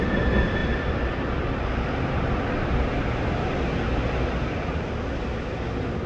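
Steady low rumble of heavy vehicles or machinery running, with a thin high squeal for about two seconds near the start.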